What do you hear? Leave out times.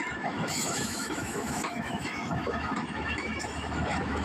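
Passenger coaches of an express train rolling past on the track, their wheels clattering with sharp knocks over rail joints and points.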